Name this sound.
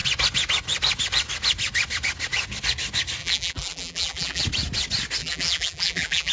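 scrub brush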